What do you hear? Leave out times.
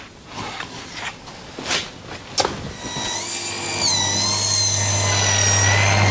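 Woodworking on a thick softwood beam.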